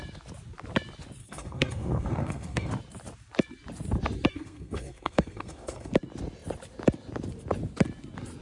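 A basketball being dribbled on tarmac: sharp bounces, roughly one a second and unevenly spaced, each with a brief hollow ping from the ball.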